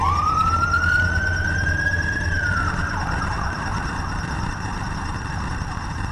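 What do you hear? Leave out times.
Emergency siren: after a sudden loud start, one wail that dips, rises and holds.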